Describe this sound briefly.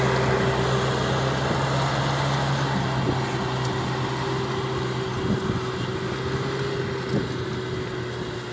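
Komatsu motor grader's diesel engine running steadily as it plows snow, loudest as it passes close.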